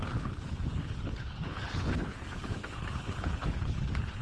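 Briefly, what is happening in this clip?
A mountain bike riding down a dirt singletrack: wind buffeting the camera microphone over the rumble of the tyres on the trail and a steady run of rattles and knocks from the bike.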